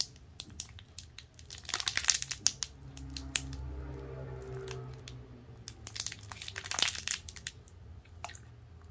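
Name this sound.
plastic wrapper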